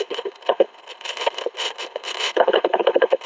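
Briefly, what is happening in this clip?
Computer mouse and keyboard clicks.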